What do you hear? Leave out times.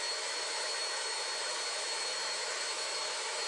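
Homemade jet engine running steadily and loud, with a high whine over a dense rushing noise. The whine wavers a little in pitch.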